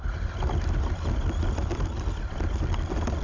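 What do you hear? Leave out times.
Radio-controlled car driving over bumpy dirt and grass, heard from a camera mounted on the car: a constant deep rumble with rapid rattles and knocks from the chassis bouncing over rough ground.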